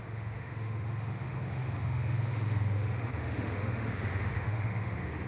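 Small motorcycle engine passing close by and riding away, swelling to its loudest about halfway through and then fading.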